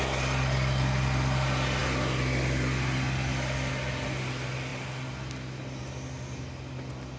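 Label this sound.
riding mower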